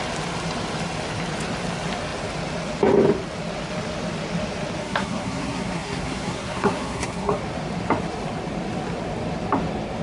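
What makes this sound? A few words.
frying pan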